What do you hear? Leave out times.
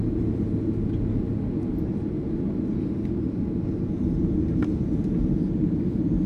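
Airbus A330-300 cabin noise during the landing rollout: a steady rumble of the engines and the wheels on the runway as the jet slows.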